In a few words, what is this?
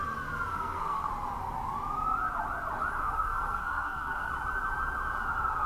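siren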